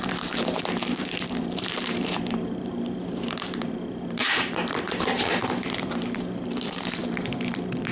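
Clear plastic wrapper of a salami stick crinkling and tearing as a knife cuts it open, in irregular bursts with a quieter lull before a sharp loud burst about halfway through.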